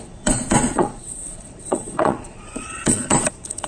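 A wood chisel driven into a wooden wheel by sharp blows on its handle: about five strikes, two quick pairs with a single blow between.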